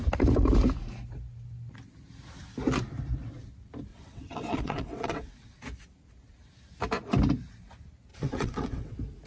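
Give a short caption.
Clicks, thunks and rustles from a 2007 Kia Picanto's interior fittings being worked by hand, among them the seat-back pocket and the sun visor with its vanity mirror. They come as a string of separate handling sounds with quiet gaps.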